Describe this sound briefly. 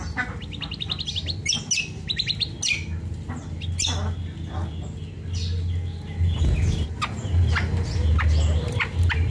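Caged kacial songbird singing in bursts of varied chirps and quick chattering runs of notes, with short pauses between phrases.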